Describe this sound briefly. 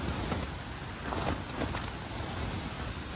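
Storm wind and rain beating on a nylon camping tent, with fine pattering and flapping of the fabric.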